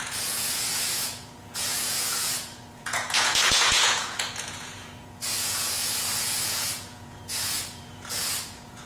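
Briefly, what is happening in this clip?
Aerosol spray paint can hissing in repeated short bursts.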